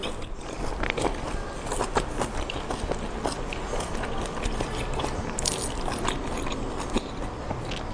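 Close-miked chewing and biting of dumplings dipped in sauce, with many short, irregular mouth clicks and smacks.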